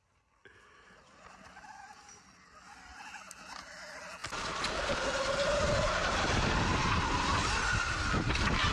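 Sur-Ron electric dirt bike riding over grass: a faint electric-motor whine grows slowly louder. About halfway through it changes abruptly to loud wind noise on a bike-mounted camera, with the motor's whine rising and falling under it.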